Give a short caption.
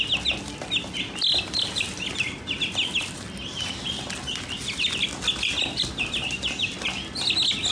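A group of young broiler chicks peeping.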